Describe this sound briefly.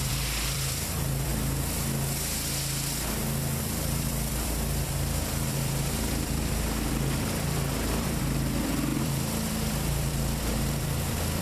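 Pressure washer engine running steadily under load while a large rotary surface cleaner sprays water onto concrete, giving a steady hiss over the engine's hum.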